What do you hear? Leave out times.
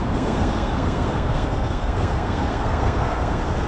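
Car driving steadily along a road: constant engine and tyre noise, with a faint high steady whine.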